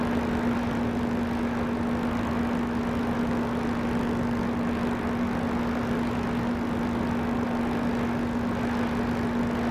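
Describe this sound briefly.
Steady machine drone: a constant hum over an even rushing noise, with no change in level or pitch.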